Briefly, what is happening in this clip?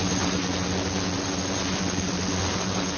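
Ultrasonic bath running with bottles of slurry immersed in it: a steady hum made of evenly spaced low tones.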